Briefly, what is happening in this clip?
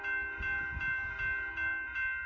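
BNSF freight locomotive's multi-chime air horn sounding at a grade crossing.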